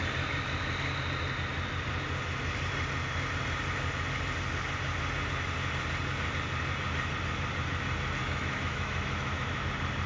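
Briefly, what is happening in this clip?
Diesel train engines running with a steady, even hum.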